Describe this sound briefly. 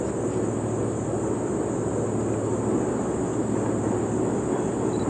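Insects shrilling in a steady high-pitched drone, over a low rumble from an approaching train that slowly grows louder.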